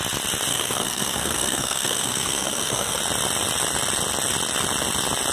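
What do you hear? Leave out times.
Grinder's abrasive cutting disc grinding through the copper shell of a refrigerator filter drier.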